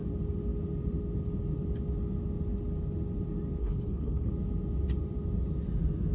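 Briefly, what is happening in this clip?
Airbus A320 cabin noise while taxiing: a steady low rumble with a steady engine whine.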